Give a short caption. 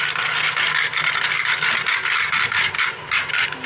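Small hand-cranked beater turned fast in a steel bowl of watermelon chunks, its blades rattling and scraping against the metal as they chop the fruit.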